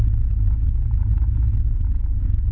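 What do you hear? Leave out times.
Land Rover Defender 90 driving on a dirt trail: a loud, steady low drone of engine and drivetrain.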